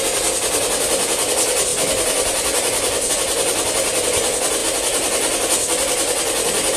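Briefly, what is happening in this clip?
Steady low hiss with a faint hum: quiet room tone and microphone noise.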